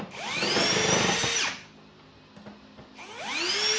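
Cordless drill driving screws into the plastic base plate of a poly beehive: two runs of the motor, each whining up in pitch and then holding steady, with a short pause between them.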